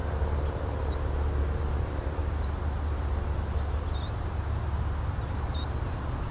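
Steady low rumble, with faint short high chirps recurring about every second and a half.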